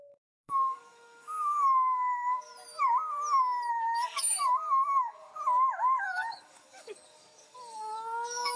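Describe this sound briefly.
A group of wolf pups howling together: many overlapping, wavering howls, with short yips and yelps mixed through the chorus.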